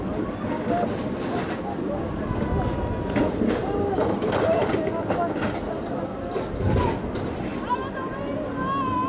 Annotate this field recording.
I asked myself during the race : how to explain with sound this is here an enormous four wheels race ? Not easy... I took the idea to record the wheels, jumping a small metallic gutter. That's probably the best way... So its wheels wheels wheels wheels ... and at the end, a small accident.